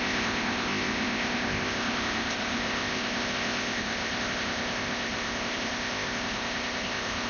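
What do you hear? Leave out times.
Marine travel lift's engine running steadily with a constant low drone and a few steady tones as its slings hoist a sailboat out of the water.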